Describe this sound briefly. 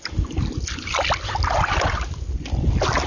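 Inflatable kayak being paddled through shallow creek water: irregular splashes and drips from the paddle and water lapping at the hull, with wind buffeting the microphone.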